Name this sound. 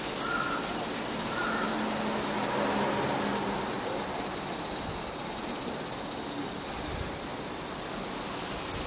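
insects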